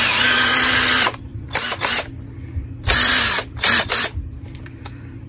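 Lvdian cordless impact wrench run briefly with no load in two trigger pulls. The motor whirs up and winds down, first for about a second at the start and again briefly about three seconds in, with a few sharp clicks between.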